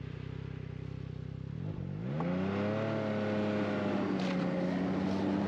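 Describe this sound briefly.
Snowmobile engine running at low, steady revs.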